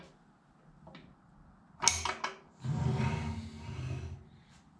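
A sharp clack, then about a second and a half of a heavy rumbling slide: the Grizzly G0833P table saw's rip fence being pushed along its rail.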